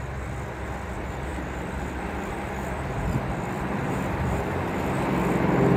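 A low, steady rumble of outdoor background noise that grows louder about halfway through.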